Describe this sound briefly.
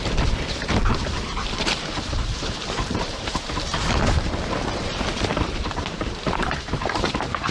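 Mountainboard rolling fast down a wet dirt trail: a steady rough rumble of wheels and wind, broken by knocks and thuds over bumps.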